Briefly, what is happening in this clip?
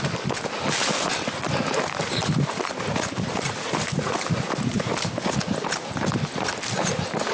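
Footfalls of people running on a trail: a continuous run of quick, irregular strides with scuffing, and the odd louder strike.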